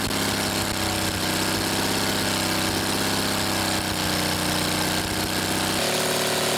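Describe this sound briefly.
Homemade gasoline engine built from a car compressor running steadily, its pitch wavering.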